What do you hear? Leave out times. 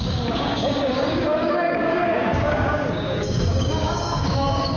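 Live basketball game sound in a gym: a basketball bouncing on the wooden court amid players' voices calling out, echoing in the large hall.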